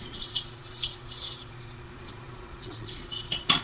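Small clicks and scrapes of thin sheet-metal parts being handled and pried as the plate is pulled off a 6L6G beam pentode's electrode assembly, with one sharper click near the end. A low steady hum runs underneath.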